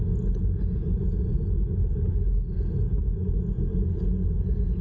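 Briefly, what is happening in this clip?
Steady wind rumble buffeting an action camera's microphone while it is carried along on a moving bicycle.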